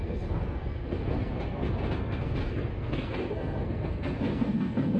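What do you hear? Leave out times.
Passenger train running along the line, a continuous rumble with the wheels clattering over the rail joints. Low surges swell up a few times.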